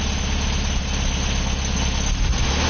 1970 VW Bug Engine Starting Sputtering 01
Using a Zoom H2n to record the sound of my 1970 VW Beetle as I started it.
motor, Bug, starter, old, Beetle, engine